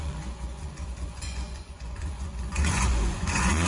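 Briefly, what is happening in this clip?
Ford Anglia's four-cylinder engine running just after a cold start.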